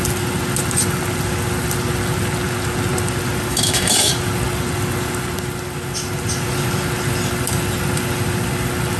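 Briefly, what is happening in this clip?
A pot of instant noodle soup simmering on the stove under a steady low hum, with a few light metal clinks of tongs against the steel pot.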